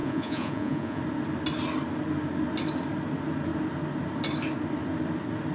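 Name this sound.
wok spatula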